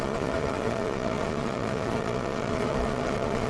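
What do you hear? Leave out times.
Ceiling light-and-exhaust-fan combo unit running with a steady hum.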